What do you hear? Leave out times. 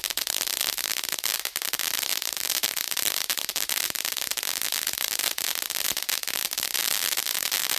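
Red Wire 'Cone of Crackling' firework fountain burning: a dense, continuous crackle of many tiny pops.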